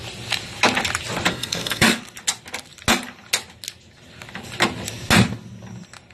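Small plastic sachet crinkling and crackling as it is bitten and pulled to tear it open, in a string of irregular sharp crackles with a few much louder snaps.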